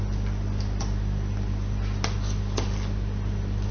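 A few light clicks and paper rustles as a small oracle-card guidebook is handled and its pages leafed through, over a steady low electrical hum.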